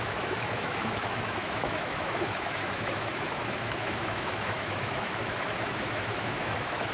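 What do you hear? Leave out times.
A stream running, a steady rush of flowing water.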